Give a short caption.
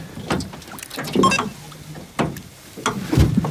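Handling sounds of landing a hooked trout from a jet ski: irregular knocks and rustles of the spinning rod and reel against the craft, with small splashes at the water's surface.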